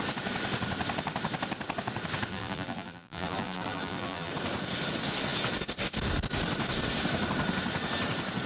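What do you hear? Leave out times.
CH-47 Chinook's twin T55 turboshaft engines running with both tandem rotors turning on the ground: a steady, loud mix of rotor chop and high turbine whine.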